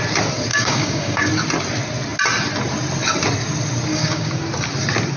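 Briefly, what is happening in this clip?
A metal ladle stirring and scraping a thick, sizzling tomato-and-chicken masala in a steel pot.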